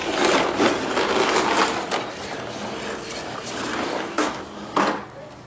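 Plastic toy cars, a toy ambulance and police car, pushed and rolled across a wooden floor: a rubbing, rolling noise, strongest for the first two seconds, then two sharp knocks near the end.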